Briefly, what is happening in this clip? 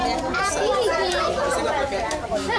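A crowd of young children's voices chattering and calling out over one another, with high-pitched shouts and squeals.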